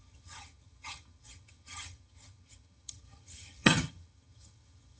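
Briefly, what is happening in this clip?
Kitchen handling sounds around a wooden cutting board: a quick run of short scraping strokes.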